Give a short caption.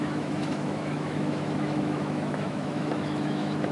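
A boat's engine running steadily, a low even drone with several fixed pitches, under the murmur of a crowd's voices.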